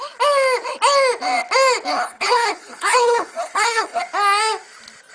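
Infant crying in short, rhythmic wails, about two a second, breaking off about four and a half seconds in. She is fussing at being held and having the patch pressed onto her belly, not crying from pain.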